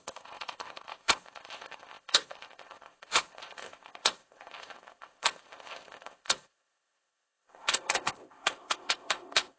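Small magnetic balls clicking and clattering as strips of them are snapped onto a magnet-ball wall: sharp clicks about once a second over a soft rattle, then after a short pause a fast run of clicks as rows are pushed together near the end.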